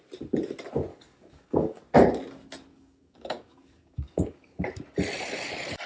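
Heavy framed mirror being handled and lifted against a drywall wall: a series of soft knocks and bumps, then a steady scraping rustle for the last couple of seconds as the frame slides down the wall onto its screws.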